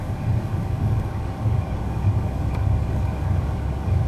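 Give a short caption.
Inside a moving car's cabin: a steady low rumble of engine and road noise with a faint steady whine.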